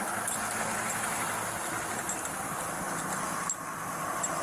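Car engine idling steadily, with a single sharp click about three-quarters of the way through.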